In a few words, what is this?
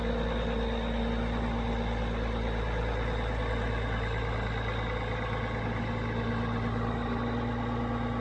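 tractor engine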